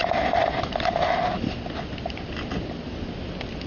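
Climbing tree stand creaking and clicking against the trunk as the hunter on it moves up the tree, with one sharp metal clank about a second in. The creaking stops after about a second and a half.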